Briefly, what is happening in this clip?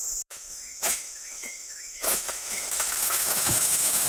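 Steady high insect chorus throughout. Over it comes a string of sharp knocks and thuds.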